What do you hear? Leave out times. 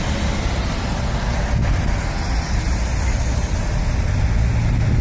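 Street traffic.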